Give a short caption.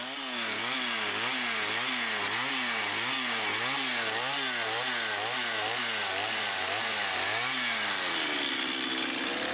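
Chainsaw cutting into wood for a carving.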